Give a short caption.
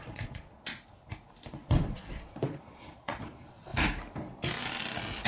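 Plastic K'nex connector pieces being snapped together and handled: several separate sharp clicks, with a short scraping rustle of pieces shortly before the last click.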